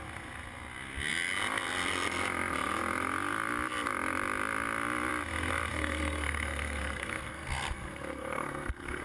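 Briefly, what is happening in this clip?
Race quad's engine running hard under a rider, its pitch rising and falling as it revs, with several sudden brief drops in the sound.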